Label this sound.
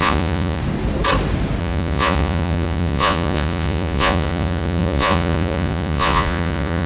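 ticking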